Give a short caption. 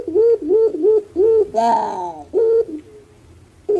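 Puter pelung, a caged ringneck (Barbary) dove, calling loudly.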